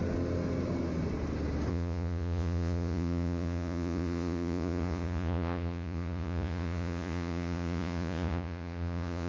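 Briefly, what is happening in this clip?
Side-by-side UTV engine running under way on a dirt trail, its pitch rising and falling with the throttle.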